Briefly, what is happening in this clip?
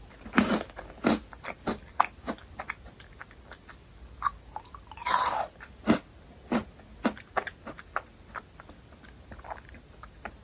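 Crisp meringue cookies being bitten and chewed.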